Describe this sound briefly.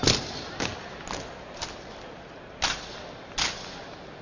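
Drill team's rifles being spun, caught and slapped, with rifle butts struck in unison.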